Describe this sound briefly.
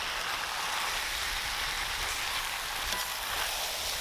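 Food sizzling in a hot cooking pan, a steady, even hiss.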